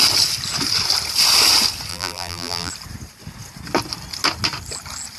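Muddy ditch water being bailed out with a plastic bucket: two loud splashes as bucketfuls are flung out, then quieter sloshing with a couple of sharp knocks.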